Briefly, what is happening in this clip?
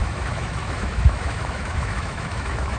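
Steady rushing noise with a low rumble underneath and a few faint knocks.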